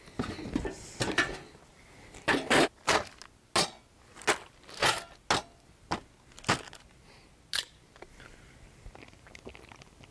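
Camp gear and food being set down on a folding table: about a dozen sharp knocks and clacks of plastic, metal and glass, irregularly spaced, between about two and a half and seven and a half seconds in.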